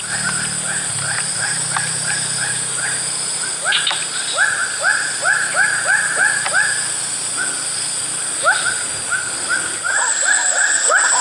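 An animal calling in runs of short chirps, about three a second, pausing for a couple of seconds and then starting again, over a steady high-pitched insect whine.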